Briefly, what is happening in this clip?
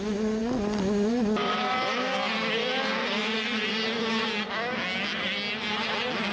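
Several motocross dirt bikes racing, their engines revving up and down with the throttle in overlapping pitches.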